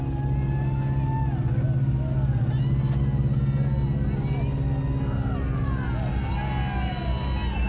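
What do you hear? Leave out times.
A boat's engine running steadily under distant shouting and voices from people on the water.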